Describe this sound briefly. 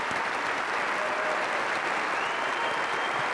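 Large audience applauding steadily after a talk ends.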